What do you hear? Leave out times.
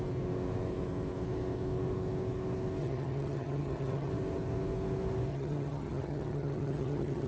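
VW Golf 8 GTI Clubsport's 2.0-litre turbocharged four-cylinder running at a steady cruise: a constant engine drone under even road and wind noise, its pitch holding nearly level with only slight drifts.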